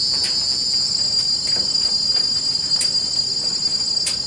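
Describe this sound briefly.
Rainforest insect chorus: a steady high-pitched buzz.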